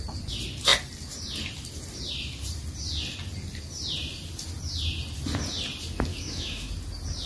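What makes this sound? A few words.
bird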